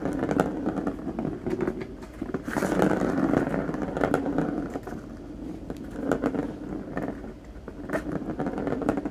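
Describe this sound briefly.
Plastic ball rolling around the circular plastic track of a Turbo ball cat scratcher as a cat bats it, with sharp clicks where the ball is struck.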